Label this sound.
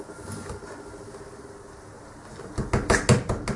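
sauce bottle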